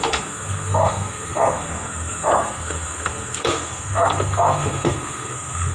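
Air fryer running with a steady low fan hum under a high steady hiss, while short irregular pops and a few sharp clicks come through, the loudest click about three and a half seconds in.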